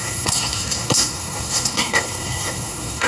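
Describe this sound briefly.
Stainless-steel spoon stirring jaggery syrup into a thick pudding in a metal pot, clinking and scraping against the pot in irregular knocks. A few of the knocks ring briefly.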